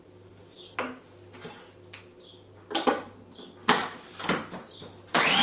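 Several hard plastic knocks as custard is tipped from a small jug into a food processor bowl and the lid is handled. Then, near the end, the food processor's motor switches on and runs steadily with a high whine, blending the lumpy custard smooth.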